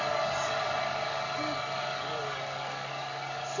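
Loud, dense, distorted audio from an inserted anime clip: a steady buzzing noise with a voice in it, which cuts off suddenly at the very end.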